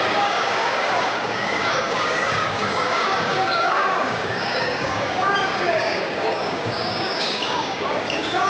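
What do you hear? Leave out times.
Basketball game in a gym: a basketball dribbling on the hardwood court under steady crowd chatter and shouts, echoing in the large hall.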